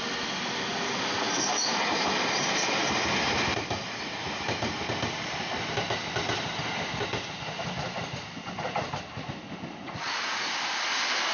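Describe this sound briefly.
Electric multiple-unit passenger trains passing close by: wheels clattering over rail joints, with a steady whine.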